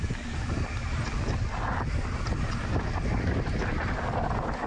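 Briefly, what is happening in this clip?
Mountain bike descending a rough dirt trail, with heavy wind buffeting on the microphone over the rumble of tyres on dirt and the rattling and knocking of the bike over bumps.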